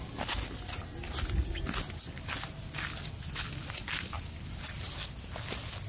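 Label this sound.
footsteps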